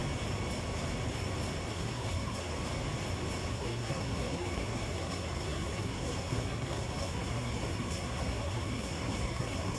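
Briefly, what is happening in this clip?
Steady, loud machinery drone with a heavy low hum and a few steady high whines, the running background noise of a ship's engine room.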